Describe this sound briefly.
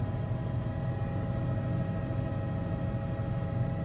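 Helicopter engine and rotor heard from inside the cabin in flight: a steady low drone with a constant high turbine whine over it.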